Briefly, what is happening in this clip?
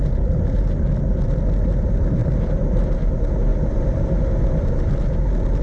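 Steady low rumble of wind on the microphone and bicycle tyres on asphalt during a downhill ride, unchanging throughout.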